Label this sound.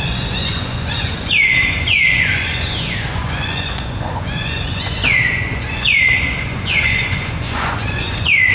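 animal calls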